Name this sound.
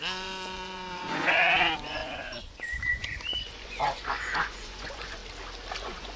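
sheep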